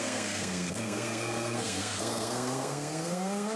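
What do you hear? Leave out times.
Race car engines revving hard through slalom gates, the pitch repeatedly climbing and dropping as the cars accelerate, lift off and change gear, with sharp cracks in between. The first part is a Lancia Delta S4 rally car.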